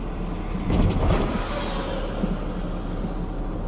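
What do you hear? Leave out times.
Steady road and engine noise of a car driving slowly, heard from inside the car.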